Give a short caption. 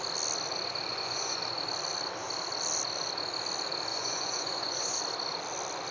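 Night insects chirping: a steady high trill with a higher, pulsing chirping above it, over a soft hiss.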